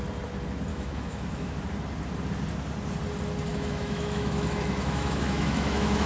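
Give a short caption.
Diesel engine of a tandem steel-drum asphalt roller running as it drives past on fresh asphalt.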